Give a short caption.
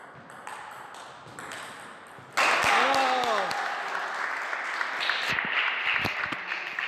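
Table tennis ball clicking against bats and table in rallies, with bursts of shouting and talk from players and spectators that swell after points and fade away.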